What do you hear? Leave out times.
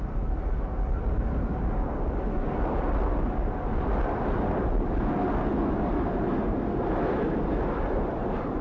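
Boeing 787's Rolls-Royce Trent 1000 turbofans at takeoff thrust during the takeoff roll: a loud, steady jet roar over a deep rumble, with a steady whine from the engine fans.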